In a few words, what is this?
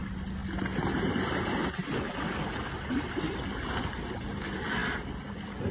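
water splashing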